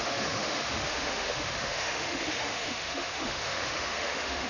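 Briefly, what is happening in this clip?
Small sea waves breaking and washing up on a sandy beach in a steady wash, with wind buffeting the microphone in uneven low rumbles.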